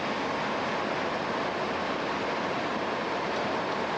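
Tohoku Shinkansen train running at high speed, heard from inside the carriage: a loud, steady rushing roar of wheels, track and air that does not change.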